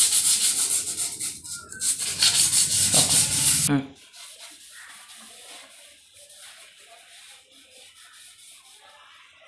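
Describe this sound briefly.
Rapid back-and-forth hand sanding on a motorcycle's metal silencer, rubbing down the old black finish to prepare it for repainting.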